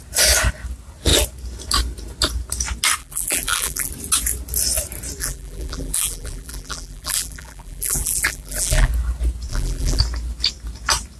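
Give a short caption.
Close-miked chewing of small, soft chicken meatballs in spicy chili sauce: irregular wet mouth clicks and chewing noises throughout.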